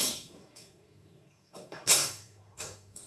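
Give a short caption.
Sharp metallic clinks and taps, about half a dozen at irregular intervals, some with a brief ring, as bolts and loose parts are handled on a stripped three-wheeler engine's metal crankcase. A faint low hum runs underneath.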